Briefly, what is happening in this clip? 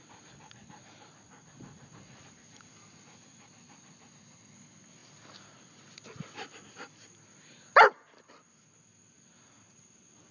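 German shepherd barking.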